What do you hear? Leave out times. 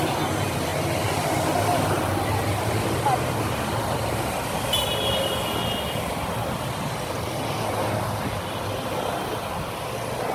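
Dense road traffic of many small motorcycles riding past, their engines running together in a steady rumble.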